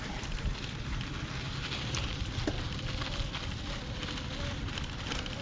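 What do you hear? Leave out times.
Tongsheng TSDZ2 mid-drive e-bike motor pulling up a dirt climb with a thin steady whine, under wind rumble on the microphone and tyre crackle over loose gravel.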